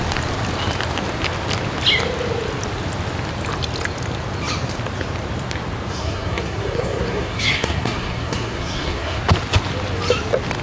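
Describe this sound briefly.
Birds chirping now and then over a steady outdoor background, with a few sharp clicks scattered through.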